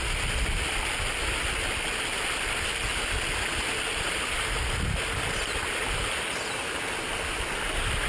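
Small mountain creek running steadily, with a few low gusts of wind buffeting the microphone, near the start, about four and a half seconds in and near the end.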